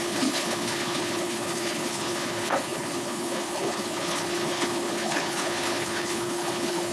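Steady rush of running water with an even hum beneath it, and one sharp knock about two and a half seconds in.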